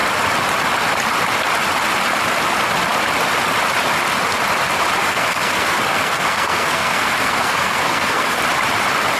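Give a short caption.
A small cascade of stream water splashing steadily into a shallow pool, with an even, unbroken rush of flowing water.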